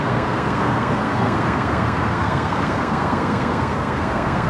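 Steady outdoor background noise: an even rumble and hiss with no distinct events, the kind left by distant traffic.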